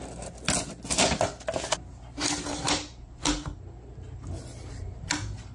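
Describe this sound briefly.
Remington 700 ADL bolt-action rifle being worked by hand: about a dozen sharp metallic clicks and clacks from its action, safety and trigger, spaced irregularly, several with a brief metallic ring.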